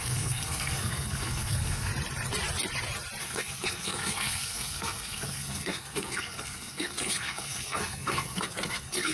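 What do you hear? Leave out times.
Food frying in a pan with a steady sizzle, while a cooking utensil stirs and knocks against the pan in irregular sharp clicks.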